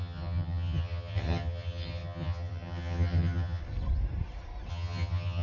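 Axial SCX6 RC rock crawler's electric motor and geared drivetrain whirring as it creeps up over rock, with a sharp knock about a second in. Wind rumbles on the microphone underneath.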